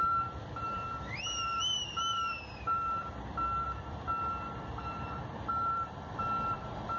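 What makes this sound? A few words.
reversing beeper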